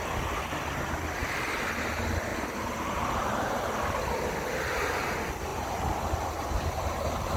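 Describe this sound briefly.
Steady outdoor background noise.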